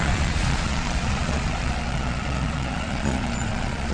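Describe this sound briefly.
A delivery box truck's engine idling close by, a steady low hum, over the hiss of traffic on wet, slushy streets.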